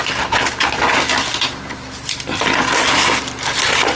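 Plastic crinkling and rustling with small irregular clicks, from handling small plastic action-figure accessory hands and their wrapping. There is a brief lull about two seconds in.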